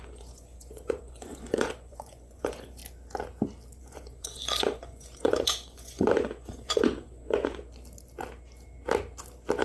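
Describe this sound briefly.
A person chewing something crunchy close to the microphone.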